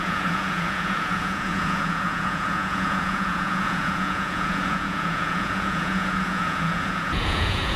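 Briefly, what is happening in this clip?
Steady rush of airflow over the camera and wingsuit in fast gliding flight.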